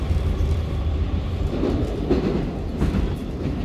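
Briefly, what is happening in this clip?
Moskva-2019 metro train accelerating away from a station into the tunnel, heard from inside the car. Its traction motor whine rises in pitch over the wheel-on-rail rumble, with a few sharp clacks from the rails.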